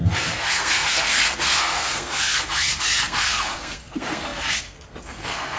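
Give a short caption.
120-grit sandpaper rubbed by hand over chalk-painted upholstery fabric on a chair seat, in rapid back-and-forth strokes with a few brief pauses.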